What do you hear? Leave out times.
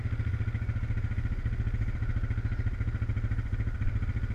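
ATV engine running steadily throughout, with a few sharp knocks.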